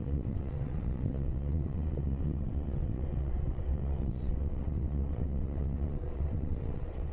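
Onewheel Pint with a Craft & Ride Burris tyre rolling steadily over asphalt at riding speed: a constant low rumble from the wheel on the pavement, with wind rushing over the microphone.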